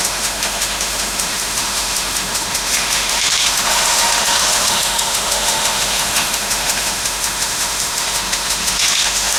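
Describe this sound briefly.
Motorized LEGO train, a steam-style locomotive pulling two coaches, running on plastic LEGO track: a steady rattling clatter of wheels and motor with a faint whine.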